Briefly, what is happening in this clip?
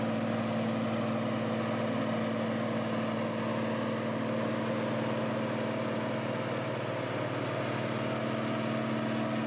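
1969 John Deere WA-14 four-wheel-drive tractor's diesel engine running steadily under load while pulling a 12-bottom plow through the field.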